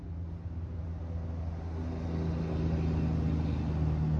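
An engine running steadily with a low hum, growing gradually louder.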